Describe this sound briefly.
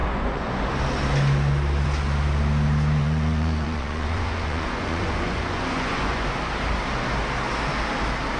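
A large diesel coach's engine running at idle nearby, with road traffic passing on the street.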